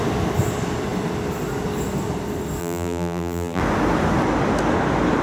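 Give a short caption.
Electric trains passing through at speed.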